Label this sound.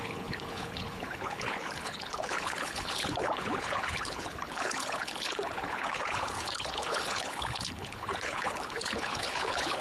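water splashing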